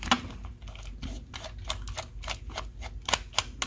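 Precision screwdriver backing tiny screws out of a plastic Tomy toy steam locomotive chassis: a run of faint, quick clicks, a few a second.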